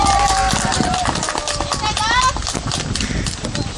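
Baseball players shouting calls across the field: one long drawn-out shout that ends about a second in, then a shorter call that rises in pitch about two seconds in, with scattered sharp clicks throughout.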